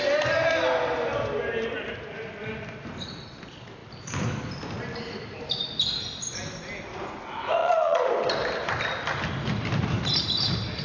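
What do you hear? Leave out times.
Basketball being dribbled and bounced on a hardwood gym floor, with many short high sneaker squeaks and players shouting, all echoing in a large gym.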